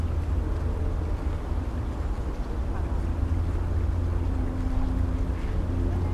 V Drago, Maribor, Slovenia - barking versus bleating
grazing, barking, bleating, coughing, croaking